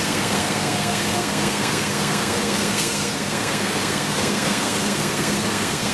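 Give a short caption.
Steady din of corrugated box-making machinery and roller conveyors on a factory floor: a dense mechanical noise with a low hum.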